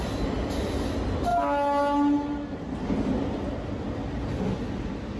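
A train horn sounds one blast of about a second, over the steady low rumble of the moving electric local train.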